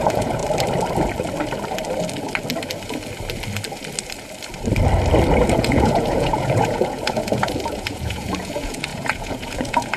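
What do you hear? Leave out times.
Scuba diver's exhaled air bubbling out of a regulator, heard underwater.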